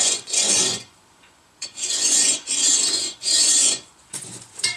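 Pencil scratching across brown kraft paper while tracing a circle, in five quick strokes of about half a second: two, a short pause, then three in a row.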